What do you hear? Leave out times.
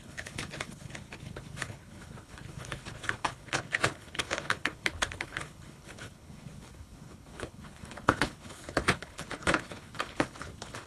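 Kittens' claws scratching and scrabbling on a corrugated-cardboard scratcher as they wrestle.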